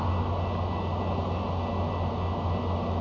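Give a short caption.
Metra bilevel commuter train at a station platform, running with a steady low hum as it stands.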